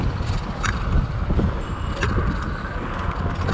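Bicycle being ridden on a paved path, heard from a camera mounted on the bike: a steady low rumble of wind and rolling noise, with sharp clicks from the bike about every second and a half.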